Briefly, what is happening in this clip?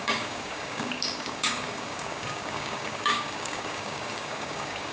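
Mung bean and carrot fritters deep-frying in oil in a stainless steel wok: a steady frying hiss. About a dozen sharp metal clinks break through it as a steel ladle knocks against the wok while turning them.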